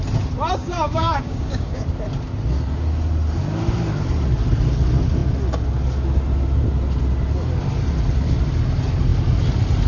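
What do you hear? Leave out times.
Steady rumble of a moving open homemade car with no windshield: running gear and road noise mixed with wind.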